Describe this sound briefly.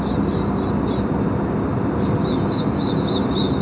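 Steady cabin noise of an Airbus A320-family jetliner in flight, heard from a window seat beside the engine: an even rush of jet engine and airflow with a low steady hum.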